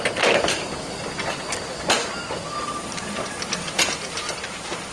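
Narrow-gauge steam tank locomotive rolling slowly over the yard track, giving a few sharp, irregular metallic clanks. The loudest comes about half a second in, with more near two and four seconds.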